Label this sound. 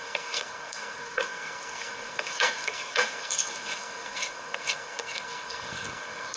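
kitchen utensils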